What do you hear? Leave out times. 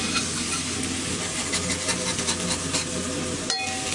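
Patties sizzling as they fry on a flat metal griddle, with a metal spatula scraping and clinking against the plate, over a steady low hum.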